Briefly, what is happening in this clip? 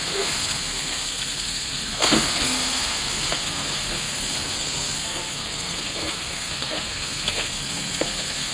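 Fish shallow-frying in hot oil in a pan, a steady sizzle.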